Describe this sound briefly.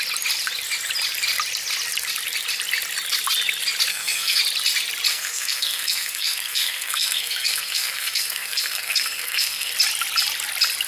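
Shallow stream water trickling steadily.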